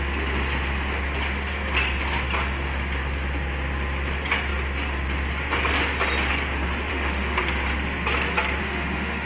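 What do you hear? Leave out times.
Kobelco SK50 mini excavator's diesel engine running steadily as the machine is driven on its tracks.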